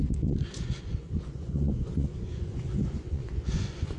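Wind buffeting the camera's microphone, an irregular low rumble, with footsteps on concrete as the camera is carried along.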